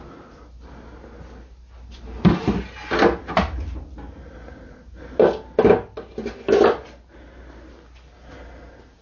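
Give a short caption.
Handling noise.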